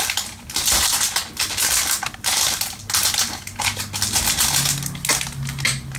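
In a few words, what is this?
foil wrapper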